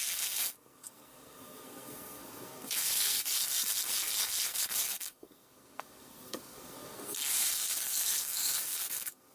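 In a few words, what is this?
impact driver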